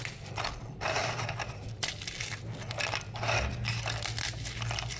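Marie biscuits being snapped into large pieces by hand over a bowl: a string of crisp, irregular cracks and crackles, with pieces clicking onto the biscuits below.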